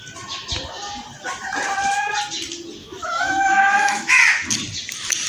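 Backyard chickens calling: two drawn-out calls of about a second each in the middle, with fainter shorter calls around them.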